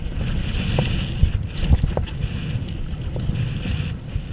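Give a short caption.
Mountain bike descending a dirt flow trail: tyres rumbling over the dirt with a constant rattle from the bike and many sharp knocks and clatters over bumps.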